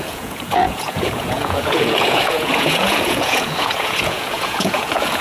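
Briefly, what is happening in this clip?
Water splashing as a hooked sailfish thrashes at the surface beside a small boat, mixed with irregular knocks and rustling from handling at the gunwale.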